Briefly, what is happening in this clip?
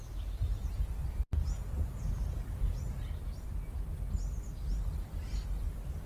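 Black-capped chickadees chirping, with many short high calls one after another over a steady low rumble on the microphone.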